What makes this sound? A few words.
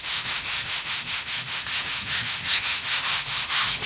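sandpaper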